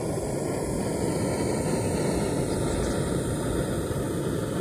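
Backpacking gas canister stove burning under a stainless pot, a steady hiss from the burner.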